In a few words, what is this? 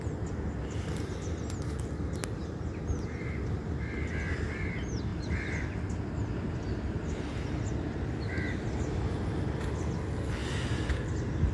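bird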